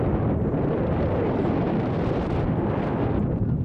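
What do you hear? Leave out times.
Wind buffeting the microphone.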